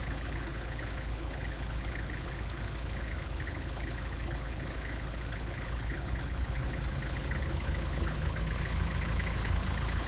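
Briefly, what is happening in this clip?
Kubota M9000 tractor's four-cylinder diesel engine idling steadily.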